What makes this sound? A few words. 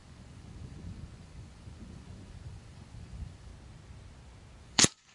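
air rifle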